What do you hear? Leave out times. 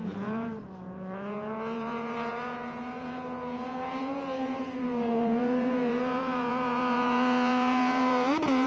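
Triumph 675 three-cylinder motorcycle engine in a Piaggio Ape Proto three-wheeler, revving hard around a snow track. The revs climb and fall repeatedly through the corners.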